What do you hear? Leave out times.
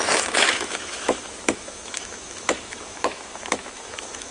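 A knife chopping into wood, a series of sharp, irregular strikes, with a steady high insect buzz behind.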